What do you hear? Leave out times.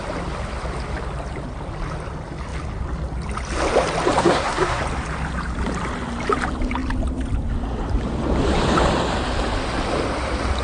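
Open-water ambience: water washing and waves, over a steady low hum, with several louder swells of rushing noise.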